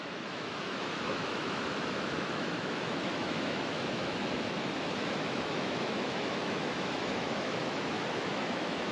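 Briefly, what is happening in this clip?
Surf washing onto a sandy beach: a steady, even hiss.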